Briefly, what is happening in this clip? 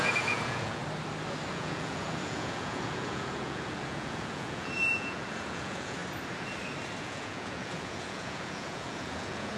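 City street traffic.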